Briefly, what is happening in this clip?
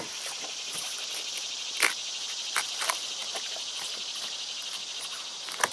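Spoon scraping and digging foam out of a hole cut in a plastic boat's deck, heard as short irregular scrapes and clicks.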